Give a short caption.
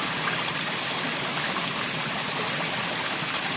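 Fountain water falling and splashing steadily into a basin, an even, unbroken wash of water noise.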